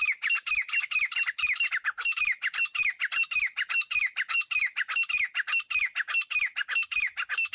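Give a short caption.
Female grey francolin (teetar) calling.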